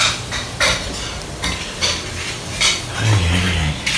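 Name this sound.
clicks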